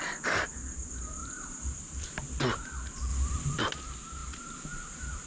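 Steady high-pitched insect drone, with soft mouth sounds of chewing early on and two sharp clicks about two and a half and three and a half seconds in.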